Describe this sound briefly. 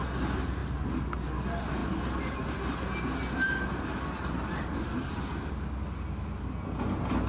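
A steady low rumble and hiss of outdoor background noise, with a few faint high chirps.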